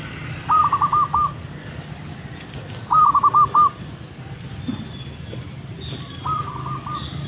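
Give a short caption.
Zebra dove (perkutut) cooing: short bursts of rapid staccato notes, repeated again and again.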